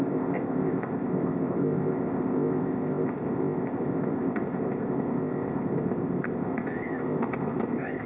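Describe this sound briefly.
Steady cabin noise of an Airbus A330-300 with Rolls-Royce Trent 700 engines, descending toward landing: the even rush of engines and airflow heard inside the cabin.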